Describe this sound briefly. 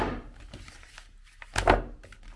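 Soap bar wrappers being torn open and crinkled by hand, a run of rustling and tearing with several sharp knocks along the way.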